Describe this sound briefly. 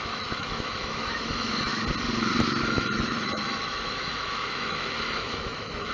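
Motorcycle engine running steadily while riding, heard from the bike's own camera, with road noise.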